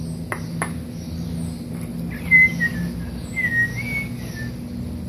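Sabiá-coleira (white-necked thrush) giving a short run of chirps about halfway through, while adult and fledgling pass food beak to beak. Two sharp clicks come about half a second in, and another near the end.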